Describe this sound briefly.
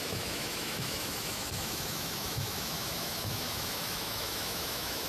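Waterfall: a steady, dense rush of falling water.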